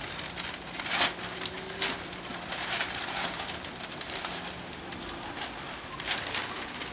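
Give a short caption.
Dogs scuffling in play on a floor cushion.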